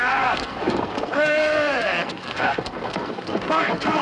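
Wordless straining shouts of 'ah!' from the men handling the work, over the clopping and stamping of a draft-horse team's hooves on dirt as the pair strains in harness to pull a tree stump. Two long shouts stand out, one at the start and one about one and a half seconds in.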